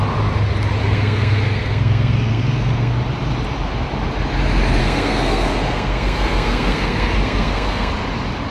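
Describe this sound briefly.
Road traffic passing close by.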